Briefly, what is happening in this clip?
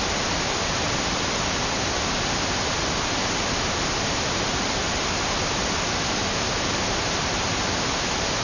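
TV static: a steady, unchanging hiss of noise, strongest in the high end.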